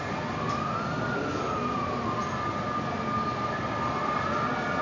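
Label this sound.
model railway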